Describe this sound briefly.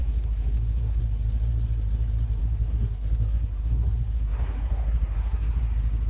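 1957 Chevrolet Bel Air's fuel-injected engine idling steadily.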